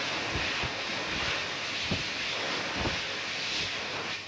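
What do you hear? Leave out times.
Heatstore Tornado hand dryer running.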